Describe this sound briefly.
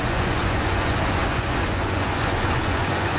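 Scania 164 580 V8 diesel truck engine running with a deep, steady rumble, the truck pulled out of the hall onto the yard.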